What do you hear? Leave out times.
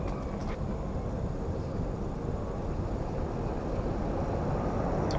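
Road traffic.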